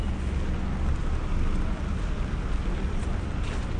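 City street traffic: a steady low engine rumble from a bus and traffic close by, with tyres hissing on the wet road. A high steady beep from a pedestrian crossing signal stops just after the start.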